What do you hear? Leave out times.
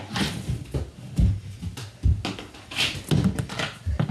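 Irregular clacks and knocks of plastic mini-hockey sticks and a ball striking each other and a hardwood floor.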